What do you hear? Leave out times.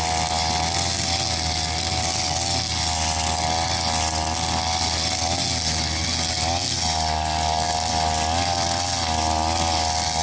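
Backpack brush cutter fitted with both a nylon string head and a steel blade, its engine running steadily as it is swung quickly through weeds and mugwort. The engine pitch wavers slightly as the head cuts.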